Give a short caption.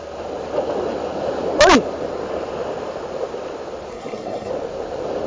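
Small waves washing and splashing against the boulders of a rock breakwater, a steady rushing wash.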